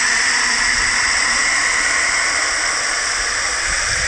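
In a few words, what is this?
watering wand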